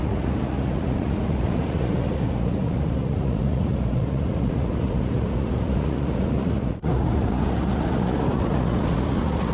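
Wind rumbling on the microphone over the steady wash of breaking ocean surf. The sound cuts out for an instant about seven seconds in.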